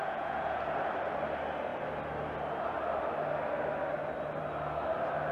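Large stadium crowd cheering, a steady sustained din of thousands of voices.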